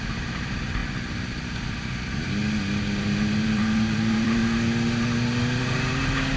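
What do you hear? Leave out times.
Sport motorcycle engine heard from on board at a gentle group-riding pace, its pitch rising and falling slowly with the throttle.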